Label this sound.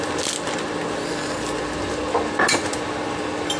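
cooking pan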